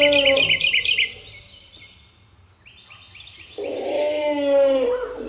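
Asian elephant calls: a long, steady, pitched call ends about a second in, and a second one starts sharply about three and a half seconds in and lasts just over a second. Birds chirp in quick repeated notes behind both calls.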